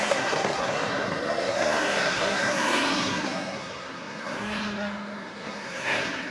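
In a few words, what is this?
scooter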